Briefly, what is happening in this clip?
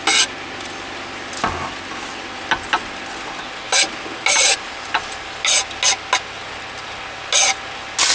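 Scattered light clicks and knocks of cookware and utensils.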